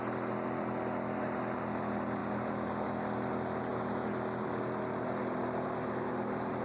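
NASCAR-style stock car's V8 engine idling steadily, a deep even drone with no revving.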